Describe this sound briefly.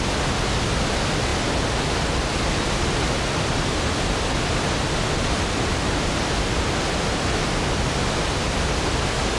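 Athabasca Falls: the Athabasca River's white water pouring over the falls and through the rock gorge, a loud, steady rushing.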